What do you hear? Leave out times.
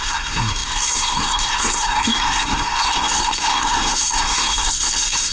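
Fishing reel being cranked steadily.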